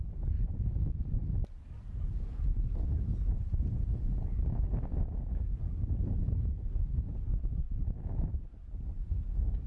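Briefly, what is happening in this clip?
Wind buffeting the microphone in a loud, gusting rumble.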